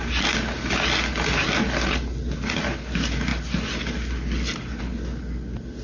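Wire balloon whisk stirring cake batter in a plastic bowl: quiet, irregular swishing and scraping strokes, about two a second.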